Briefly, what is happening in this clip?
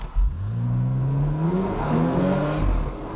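Audi S5 engine heard from inside the cabin under full-throttle kickdown.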